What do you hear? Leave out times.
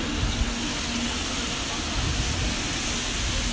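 A line of ride-on floor scrubber-dryers running past on a marble floor: the steady hiss of their vacuum and scrubbing motors, with a low hum underneath.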